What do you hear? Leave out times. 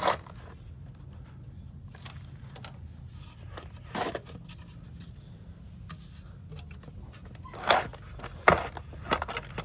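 Scattered knocks, clicks and short scrapes of tools and parts being handled, about a dozen over the stretch.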